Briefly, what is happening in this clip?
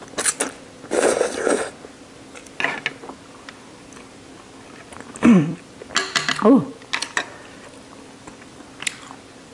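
A person eating shoyu ramen, picked up close: soft chewing and mouth clicks.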